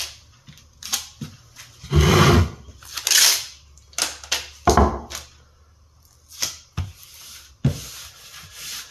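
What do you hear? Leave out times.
Packing tape being torn off the roll and rubbed down onto thin wood sheets by hand: irregular tearing and rubbing sounds with light handling knocks.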